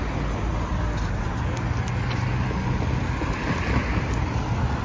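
Steady road traffic noise from cars driving past on the street.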